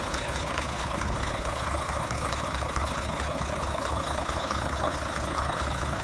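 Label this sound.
truck engine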